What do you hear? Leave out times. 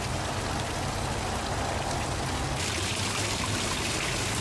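Small waterfall splashing down a rock grotto into a pool: a steady rush of falling water.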